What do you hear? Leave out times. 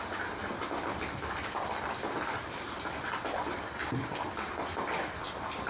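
Steady hiss of water with scattered small patters and clicks.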